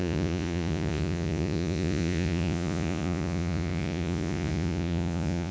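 Street traffic: the small engines of motorcycle taxis running close by, a steady engine hum.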